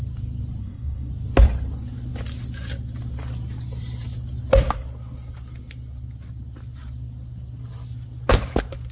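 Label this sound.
chopping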